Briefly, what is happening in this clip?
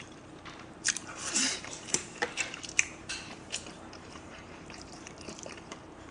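Close-miked eating sounds: a spoon and chopsticks clink against glass and ceramic bowls, soup is slurped in a few longer noisy bursts, and there is wet chewing of rice, beef and sausage.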